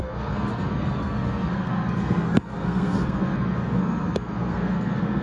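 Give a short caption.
MTR M-train running through a tunnel: a steady rumble with a low hum and a few sharp clicks.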